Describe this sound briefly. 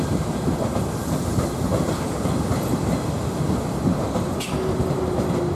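Nishitetsu 8000 series six-car electric train running into a station and slowing, its wheels clattering over the rail joints, louder as the cars come alongside.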